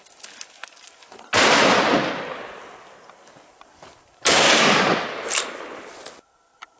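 Two hunting rifle shots about three seconds apart, each followed by a long rolling echo that dies away over a second or two.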